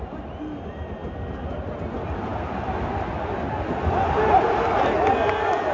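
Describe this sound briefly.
Football stadium crowd.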